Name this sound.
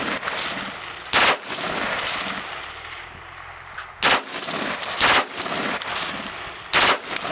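rifle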